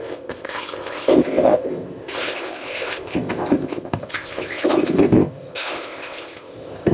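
Water running and splashing in several bursts, as water is drawn for bathing a dog.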